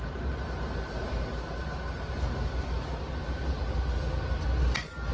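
Inside an ALn 663 diesel railcar under way: steady running noise of the diesel engines and wheels on the rails, with a low rumble and a faint steady whine. Two sharp knocks come close together near the end.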